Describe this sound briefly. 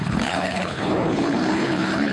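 Motocross dirt-bike engines revving hard on the track, pitch rising and falling with the throttle and gear changes.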